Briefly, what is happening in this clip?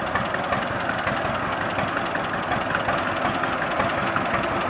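John Deere two-cylinder tractor engine running with a steady, even pulse as the tractor drives past.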